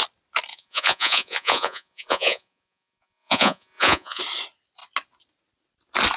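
Plastic snack bag crinkling and rustling in irregular bursts of crackles as it is handled and a chip is taken out. The handling is busiest near the end.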